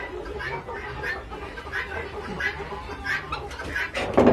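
Chickens in a coop giving short, scattered soft clucks. A brief louder scrape or rattle comes near the end.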